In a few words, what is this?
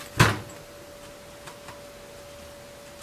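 metal part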